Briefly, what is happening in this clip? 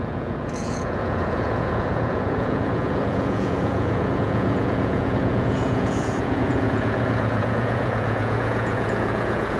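Scania V8 diesel truck engines running with a deep, steady engine note.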